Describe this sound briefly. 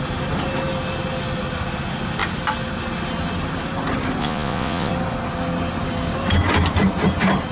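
Diesel engines of a Volvo crawler excavator and a dump truck running steadily, with sharp knocks and clatters as earth and stones are dropped from the bucket into the truck's steel bed.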